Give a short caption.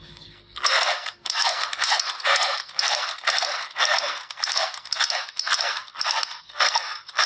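Plastic toy M16-style rifle making its shooting sound as the trigger is held.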